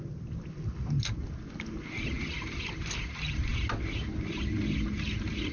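Water sloshing and trickling against a small fishing boat's hull, with two sharp clicks, about a second in and about four seconds in.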